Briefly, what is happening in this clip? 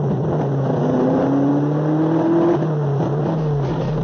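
Ferrari Dino 308 GT4's V8 engine heard from inside the cabin while driving.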